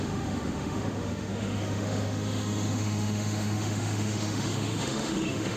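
Fuel tanker truck driving along a road, a steady low engine drone with road noise. Birds chirp briefly now and then.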